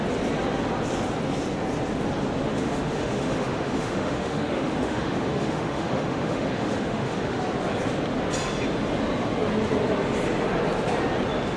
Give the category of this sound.
Soundscapes > Indoors